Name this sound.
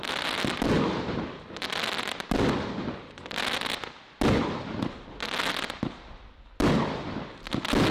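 firework cake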